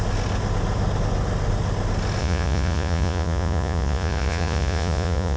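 Farm diesel engine idling with a steady low drone.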